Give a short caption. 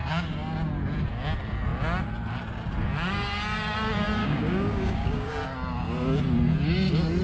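Off-road motocross engines revving up and down as the machines ride the track, several at once, their pitch rising and falling again and again.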